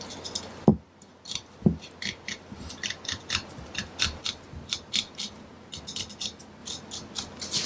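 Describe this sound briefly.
Deba knife cutting along a cutlassfish's dorsal fin on a wooden chopping board, the blade crunching through the small bones attached to the fin in an irregular run of short clicks.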